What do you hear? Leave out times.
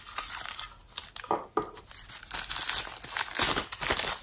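Plastic packaging of slime toppings being handled and emptied: scattered clicks and crinkles as small containers are opened and tipped.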